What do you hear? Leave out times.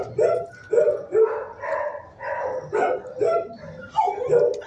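Dogs barking repeatedly in shelter kennels.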